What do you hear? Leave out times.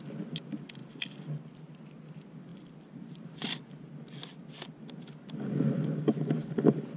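A Marlin Model 60 .22 rifle being handled: scattered small clicks and scrapes of its metal parts among rustling of clothing and dry pine needles.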